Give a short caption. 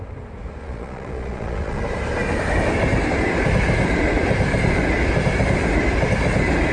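Frecciarossa high-speed electric train passing close by at speed.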